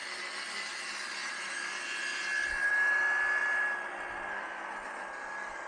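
An electric power tool running steadily and cutting into wood, with a constant whine. It grows louder for about a second midway through.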